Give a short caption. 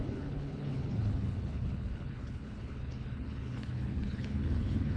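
Wind gusts and handling bumps on the microphone.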